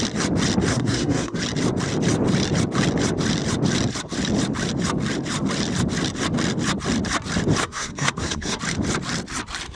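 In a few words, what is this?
hand saw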